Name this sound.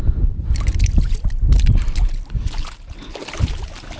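fish splash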